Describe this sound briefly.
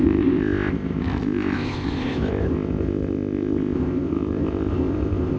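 Dirt bike engine running continuously while riding, its pitch rising and falling repeatedly as the throttle is worked.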